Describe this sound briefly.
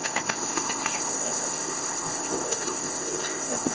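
Crickets chirping at night in an unbroken high-pitched trill, with a few light clinks of a spoon against a metal bowl.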